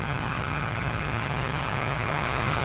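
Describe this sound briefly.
Jet airliner's engines running at power, a dense steady noise with a faint high whine that grows gradually louder throughout.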